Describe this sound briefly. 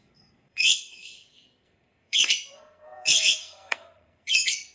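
A Fischer's lovebird gives a long, very rapid, high chattering trill.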